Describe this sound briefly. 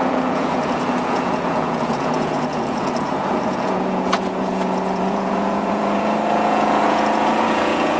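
Car engine and tyre noise heard from inside the cabin while driving, the engine note slowly rising and falling with speed.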